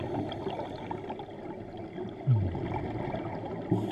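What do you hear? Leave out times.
Underwater sound picked up through a diving camera: a continuous burbling wash of scuba bubbles and water noise.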